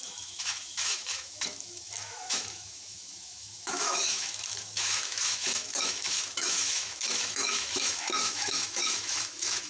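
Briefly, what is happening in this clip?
Perforated metal spatula stirring and scraping dried red chillies and whole spices around a metal kadai, with a light sizzle as they roast in a little oil.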